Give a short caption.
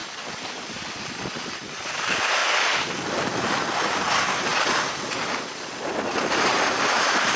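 Skis hissing and scraping over packed snow on a downhill run, mixed with wind rushing over the camera's microphone.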